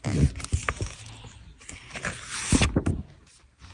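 Handling of a paper book: soft rustles and a few irregular thumps as pages are turned and the book is moved.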